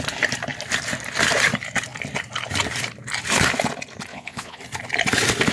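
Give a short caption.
Dog eating wet, sloppy food from a plastic tub: continuous wet slurping and chewing made of many quick clicks.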